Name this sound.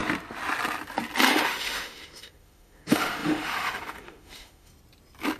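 bird seed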